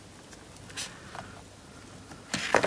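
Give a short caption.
Hands handling and pressing down layers of card stock.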